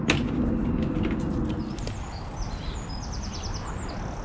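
Small birds chirping, with a quick run of about six evenly spaced notes a little past the middle, over a low steady outdoor rumble that eases about halfway through. A single sharp click sounds near the start.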